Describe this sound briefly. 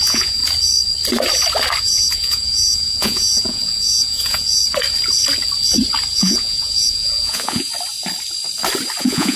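Water splashing and dribbling, with scattered knocks.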